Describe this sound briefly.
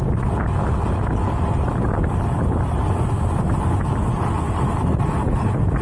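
Wind buffeting the microphone of a rider cruising on an electric unicycle: a steady, loud low rumble with no motor tone.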